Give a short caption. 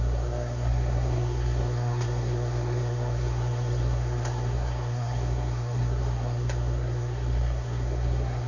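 Steady hum of machinery in a yacht's engine room: a constant low drone with a slow pulsing throb underneath.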